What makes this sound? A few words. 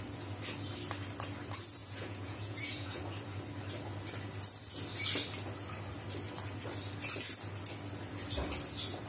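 owl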